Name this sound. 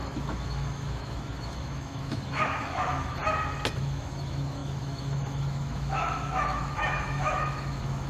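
dog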